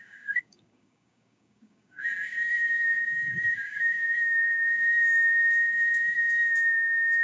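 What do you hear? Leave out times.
A steady, high-pitched whistle-like tone, played as a sound-healing "energy" sound.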